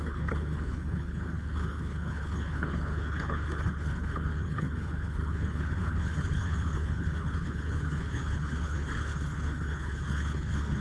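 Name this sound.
fire engine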